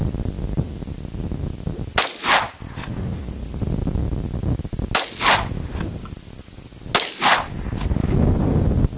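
Three center-fire handgun shots, about three then two seconds apart, each paired with a ringing metallic clang from the Impact-45 rolling steel target being hit a fraction of a second apart.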